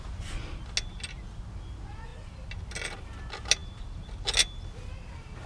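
A few scattered light metallic clinks and clicks from hand work on the car, the two loudest a little under three and a half and about four seconds in, over a low steady rumble.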